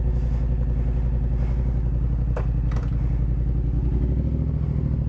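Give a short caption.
Yamaha XSR700's CP2 parallel-twin engine, breathing through an Akrapovic carbon exhaust, idling steadily after a cold start.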